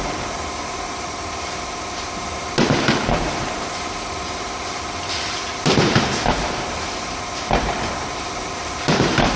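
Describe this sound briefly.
Aerial fireworks shells bursting overhead.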